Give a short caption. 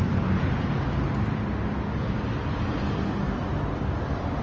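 City road traffic: cars driving past in a steady stream on a busy multi-lane road.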